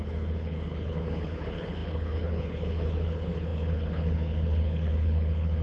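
Engine of Sperry Rail Service rail-test car SRS128 running steadily as the car approaches, a low steady rumble. Its horn starts to blow near the end.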